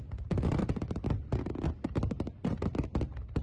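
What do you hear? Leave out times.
Aerial firework shells bursting in a dense, continuous barrage.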